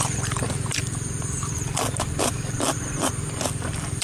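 A person chewing food close to the microphone, with several short wet mouth smacks spread through the few seconds.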